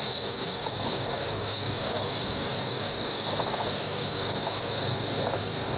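Steady high-pitched insect chorus. Short bursts of rapid, lower-pitched pulsing chirps come about once a second.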